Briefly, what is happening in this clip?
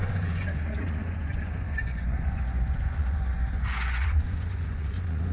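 Petrol vibratory plate compactor and a small tandem asphalt roller running with a steady low engine drone.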